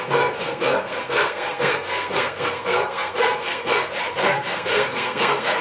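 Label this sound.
handsaw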